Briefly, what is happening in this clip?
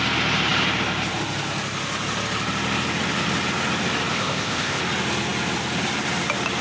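Sonalika DI-50 RX diesel tractor engine running steadily under way, heard from the driver's seat.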